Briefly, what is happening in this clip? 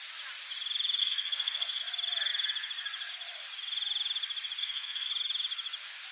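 Insects calling in a steady, repeating pattern.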